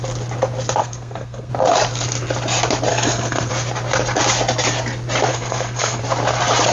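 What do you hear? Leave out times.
Panini Mosaic trading-card pack wrappers being torn open and crinkled, with cards being handled.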